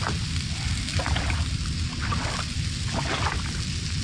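Barracuda fillets frying in peanut oil on a small portable gas griddle, a steady sizzle, with several short scrapes of a knife working on a bread roll, over a constant low rumble.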